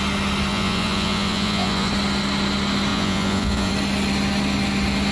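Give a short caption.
Cooling fans of a large toolchanger 3D printer running steadily: an even hiss over a constant low hum.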